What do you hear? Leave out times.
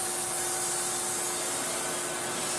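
Wood-Mizer LT50 band sawmill sawing through a box elder log: the band blade cutting with the sawhead's electric motor running steadily, a loud, even machine sound with a bright hiss and a steady hum.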